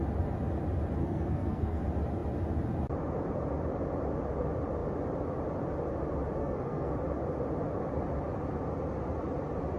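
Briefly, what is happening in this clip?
Steady engine and airflow drone heard inside a KC-135 Stratotanker's cabin in flight.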